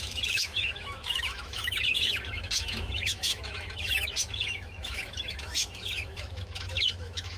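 Budgerigars chattering and warbling, with loud sharp chirps about once a second over a steady low hum.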